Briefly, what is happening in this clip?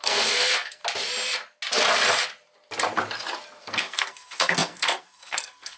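Workshop metalworking noise: short bursts of power tools working steel alternating with sharp clanks and knocks of metal parts, in quick irregular succession.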